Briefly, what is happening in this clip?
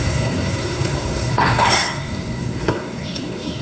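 Omelette egg sizzling gently in a buttered non-stick frying pan over a low gas flame, a steady soft hiss.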